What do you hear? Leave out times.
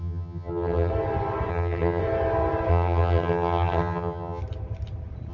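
Air horn of an approaching diesel locomotive sounding long blasts over the steady low rumble of the train.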